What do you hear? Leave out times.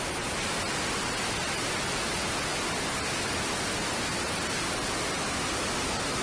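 Loud, steady rushing noise from a camera riding on a turbine-powered RC jet in flight: air streaming over the microphone mixed with the jet turbine.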